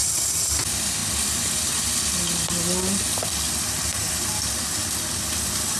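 Freshly grilled yellowtail jaw sizzling steadily on the wire rack of a fish-grill drawer, with a few sharp clicks and pops.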